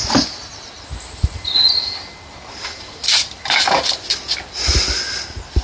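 A dog nosing and pawing at a plastic dustpan and brush on stone paving: scattered light clacks and scrapes, with a busier run of knocks about two and a half to four seconds in.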